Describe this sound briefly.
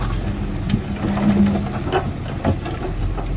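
Dump truck's diesel engine running steadily as its raised tipper bed unloads soil and stones. Scattered irregular knocks and clatters come from rocks tumbling down onto the pile.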